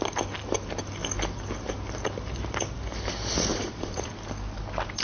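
Close-miked chewing of a mouthful of food with the mouth closed: soft, wet mouth clicks several times a second, with a louder click near the end.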